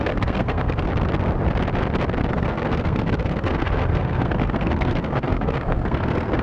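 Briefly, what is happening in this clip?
Steady rush of wind over the onboard camera's microphone on a Talon FPV model plane in flight, loud and unbroken.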